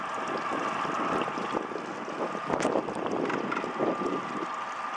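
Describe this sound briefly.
Twin Yamaha 150 outboard motors idling with a steady whine, over a light wash of water and wind noise.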